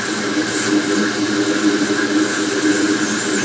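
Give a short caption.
Hot air rework station's blower running with a steady whir and a faint, wavering high whine.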